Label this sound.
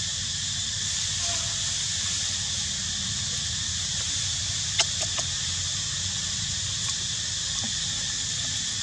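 insects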